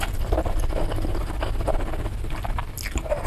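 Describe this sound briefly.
Close-miked eating sounds from a bowl of spicy meatball soup with glass noodles: chewing throughout.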